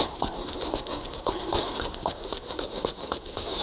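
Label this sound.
wrist rotation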